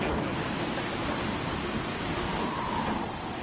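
Water shooting from a fire hydrant that a car has knocked off: a loud, steady rush of water.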